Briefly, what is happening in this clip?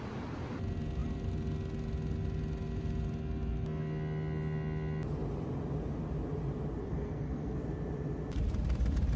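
Airliner cabin noise in a run of short clips: a steady rush of jet engines and airflow.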